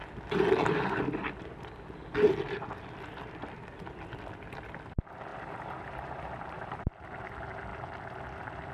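Wooden spoon stirring thick dal curry in a clay pot, in several short bursts of scraping and sloshing. About halfway through this gives way to the dal simmering in the pot with a steady bubbling.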